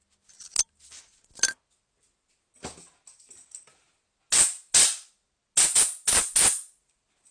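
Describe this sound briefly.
Metal pick scraping and picking packed lint out of a phone's charging port, heard close up: irregular scratchy clicks and rasps.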